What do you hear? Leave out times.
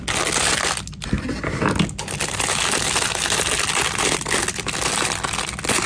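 Thin clear plastic bag crinkling continuously as hands work it open and pull a small plastic figure out of it.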